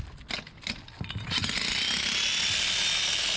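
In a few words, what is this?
power tool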